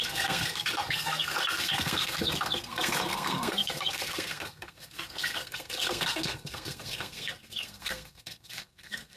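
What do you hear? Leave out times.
Domestic ducklings peeping.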